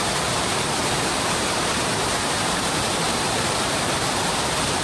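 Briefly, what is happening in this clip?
Spray Falls, a 354-foot waterfall, rushing.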